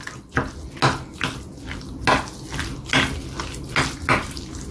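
Metal spoon stirring wet chopped chicken mince in a glass bowl: soft squelching with irregular clinks and scrapes of the spoon against the glass, about two a second.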